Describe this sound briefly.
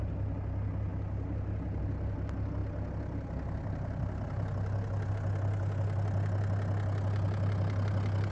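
Zetor 16245 tractor's six-cylinder diesel engine idling steadily.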